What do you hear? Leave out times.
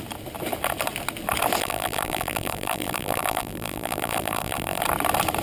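Bicycle riding over a gravel and dirt trail: tyres crunching and the bike and camera mount rattling over bumps, a steady irregular clatter.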